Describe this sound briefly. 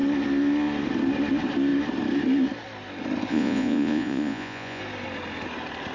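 Husqvarna TE300 two-stroke dirt bike engine being ridden hard, revving up and dropping back again and again as the throttle is worked and gears change.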